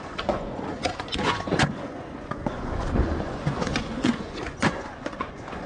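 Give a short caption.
Skateboard wheels rolling over concrete, with many sharp clacks scattered throughout as boards pop and land.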